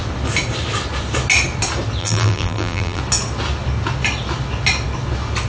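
Close-up eating sounds: irregular clicks and taps of chopsticks and a plastic spoon working in a glass bowl of noodles, with chewing. The strongest tap comes a little under one and a half seconds in, all over a low steady hum.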